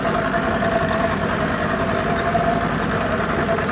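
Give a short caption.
Outboard motor running steadily at slow trolling speed, an even hum with no change in pitch.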